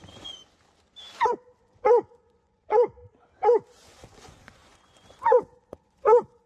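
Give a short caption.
Mountain cur tree-barking at a treed raccoon.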